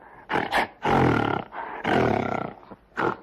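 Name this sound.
gorilla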